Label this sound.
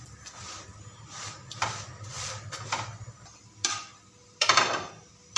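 spatula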